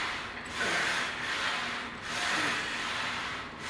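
A rasping noise swelling and fading about every second and a half during a set of Smith-machine bench presses.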